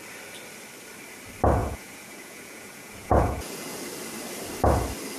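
Three single knocks, about a second and a half apart, on a wall or door to get someone's attention.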